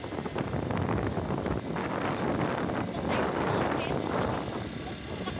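Wind rushing and buffeting on a phone's microphone during a fast open-air ride, loud and unbroken, with a woman's voice talking over it.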